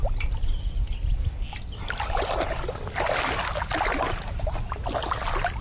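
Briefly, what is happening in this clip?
Shallow muddy water splashing and sloshing in irregular bursts as a person moves and gropes through it on hands and body.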